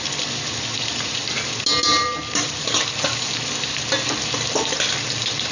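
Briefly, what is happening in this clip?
Marinated mutton frying in hot ghee in an aluminium pot: a steady sizzle.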